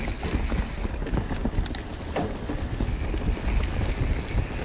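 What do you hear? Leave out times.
Mountain bike being ridden over a wet, muddy trail: wind buffeting the microphone over the rumble of the tyres, with frequent clicks and knocks as the bike rattles over roots and bumps.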